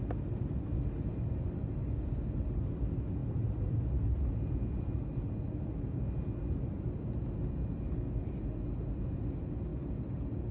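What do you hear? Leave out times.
Cabin noise inside an Airbus A321 taxiing after landing: a steady low rumble from the engines and the rolling airframe, with a faint steady whine above it.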